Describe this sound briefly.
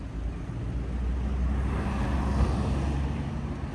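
Road traffic noise on a city street.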